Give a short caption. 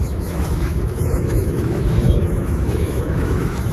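Outdoor wind rumbling on the microphone, mixed with the soft rustle of footsteps through long grass.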